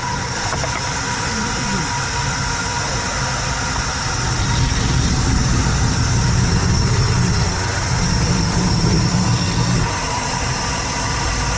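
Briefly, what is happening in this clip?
A large vertical band saw runs steadily while its blade cuts lengthwise through an irregular log slab, with a high, steady hiss over a low motor hum.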